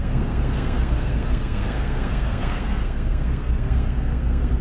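Airport apron passenger bus driving past close by: a steady low engine rumble with a broad hiss that swells about two to three seconds in.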